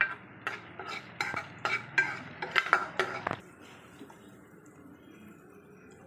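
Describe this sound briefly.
Onions, tomatoes and green chillies sizzling in oil in a nonstick pan as they are stirred.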